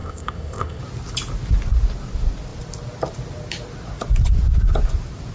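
A rubber balloon being handled and squeezed, giving scattered faint clicks and soft low bumps, with scissors snipping into the balloon a little past the middle. The loudest sound is a stretch of low muffled bumping from the handling.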